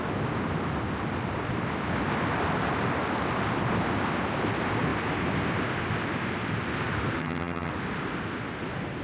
WATRWave small waves breaking at deadman's cove TK SASSMKH8020
A small inlet where waves come to a sandy beach and swirl around some rock formations.
Microphones: Sennheiser MKH 8020 in SASS
Recorder: Zaxcom Maxx
relaxing, shore, splash, ocean, nature, waves, water, beach, field-recording, sea, outside, slosh